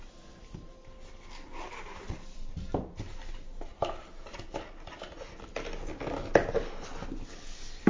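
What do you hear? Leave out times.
Hands handling and opening a cardboard trading-card box: irregular rubbing, sliding and rustling of cardboard and plastic card holders.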